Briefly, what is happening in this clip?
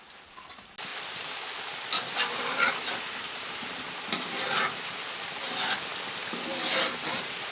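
Cooking sounds.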